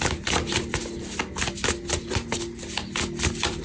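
A deck of tarot cards being shuffled by hand: a quick, uneven run of soft clicks and flicks as the cards slide against each other.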